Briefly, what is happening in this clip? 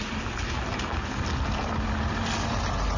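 A Volkswagen van drives past on a wet, potholed road, its tyres hissing through water.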